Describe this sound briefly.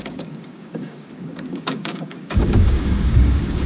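A plastic fishing kayak coming ashore at a concrete launch ramp.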